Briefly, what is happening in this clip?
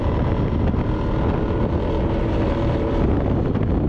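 Off-road vehicle engine running while under way on a trail, its pitch slowly rising and falling with speed, with wind rushing over the microphone.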